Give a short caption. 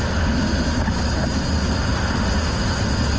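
Racing riverboat's engine running steadily at speed, heard from on board together with rushing wind and water noise.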